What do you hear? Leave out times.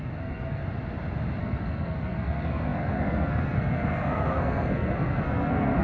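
Airbus A300F4-605R freighter's twin General Electric CF6-80C2 turbofans at takeoff power.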